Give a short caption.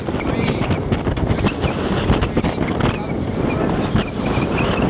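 Wind buffeting the microphone on a moving boat, over steady engine and water noise.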